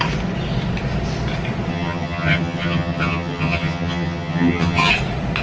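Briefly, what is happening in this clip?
Condensed soup being emptied from a tin can into a mixing bowl.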